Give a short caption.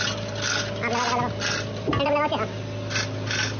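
Steel lifting chains clinking and scraping against each other and the radiator's steel frame in a string of short rattles as a dozer radiator is shifted on its chains, over a steady low hum.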